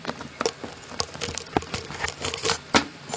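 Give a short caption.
Irregular clicks, taps and rattles of hand tools and wires being handled on a workbench while wires are soldered onto an amplifier board.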